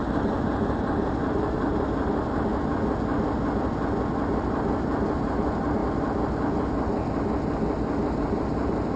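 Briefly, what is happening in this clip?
A mainline diesel locomotive idling steadily close by.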